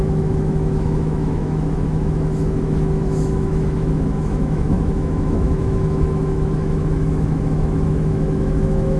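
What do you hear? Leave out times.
ASEA-built X10 commuter electric multiple unit running along the line, heard on board: a steady rumble of wheels on rail under a constant electric hum.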